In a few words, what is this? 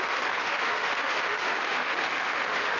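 applause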